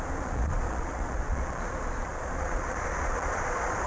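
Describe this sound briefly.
Wind buffeting the microphone over a steady hiss.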